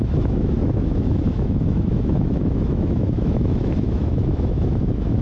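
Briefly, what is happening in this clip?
Steady low wind rumble on a car-mounted action camera's microphone while driving, with road and vehicle noise underneath.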